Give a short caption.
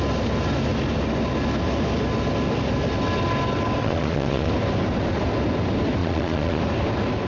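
Freight train passing.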